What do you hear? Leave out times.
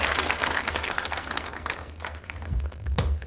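Studio audience applauding.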